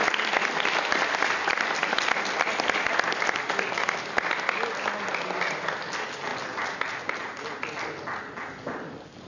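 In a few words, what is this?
audience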